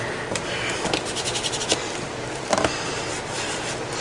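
Fingers rubbing metallic finish paste onto a textured paper collage frame: a run of quick, scratchy rubbing strokes, thick in the first half and sparser later.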